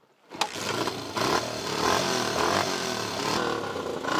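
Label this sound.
motorcycle engine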